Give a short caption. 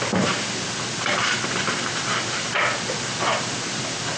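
Paper letter cards being flipped and slid into a tabletop card stand: a series of soft taps and rustles.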